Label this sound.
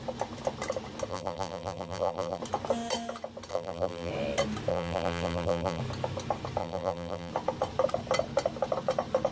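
cheese grater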